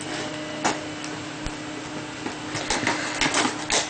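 Packing tape being peeled off a cardboard shipping box and its flaps handled: scattered sharp ticks and crackles, coming closer together in the second half, over a faint steady hum.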